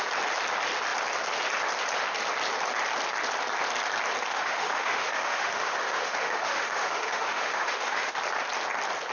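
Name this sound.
applause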